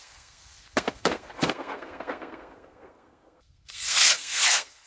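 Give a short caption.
Fireworks rockets from a Nico Rocket Rallye assortment launched one after another, each rising with a rushing whoosh and bursting with a sharp bang that echoes away.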